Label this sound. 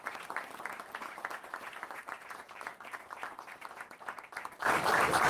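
applause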